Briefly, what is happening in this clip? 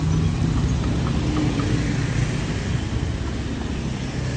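Motor vehicle traffic passing on the street: engines running with a steady low rumble that swells and fades as vehicles go by.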